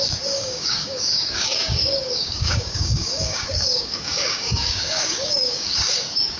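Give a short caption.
Garden birds singing, with many short high chirps and twitters throughout.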